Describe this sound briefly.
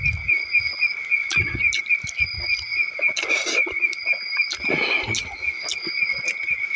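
Close eating sounds: chewing and fingers working curry and rice, heard as soft low thuds and clicks. Behind them insects call steadily in a continuous pulsing trill.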